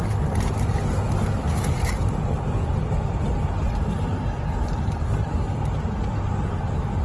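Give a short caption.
Steady road and engine noise of a moving car heard from inside the cabin: a continuous low rumble with no breaks.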